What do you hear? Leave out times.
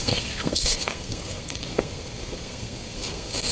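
A few light clicks and taps.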